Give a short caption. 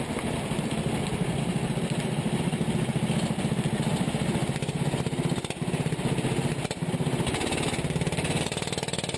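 Rental go-kart engine running close under the onboard camera, its pitch rising and falling as the kart brakes and accelerates through the corners.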